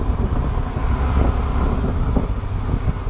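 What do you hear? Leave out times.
Riding a motorcycle through town traffic: a steady, heavy rumble of wind on the microphone mixed with the bike's engine and passing vehicles.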